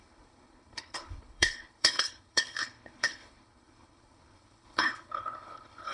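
Metal knife clinking against glass dishes: about six sharp, short-ringing taps. Near the end a glass plate clatters and rings as it is set down on a marble counter, the loudest sound.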